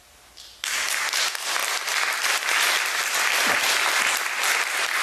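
After about a second of hush, an audience breaks into applause all at once and keeps clapping steadily.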